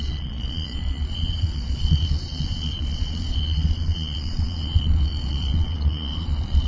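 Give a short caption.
Grass insects chirring at night.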